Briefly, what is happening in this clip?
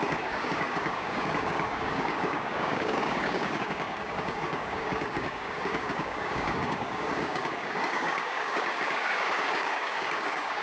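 An Indian Railways electric locomotive approaches with a steady whine.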